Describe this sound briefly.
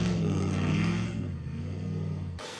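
Jeep Grand Cherokee's 5.9 V8 revving hard while climbing through mud, its pitch rising and falling.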